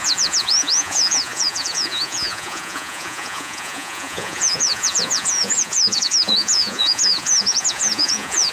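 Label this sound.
white-eye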